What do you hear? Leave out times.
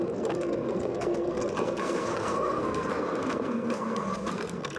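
Land Rover's engine running as it drives, heard from inside the cab.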